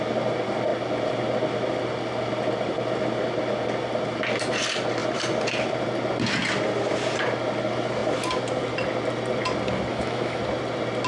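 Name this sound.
cat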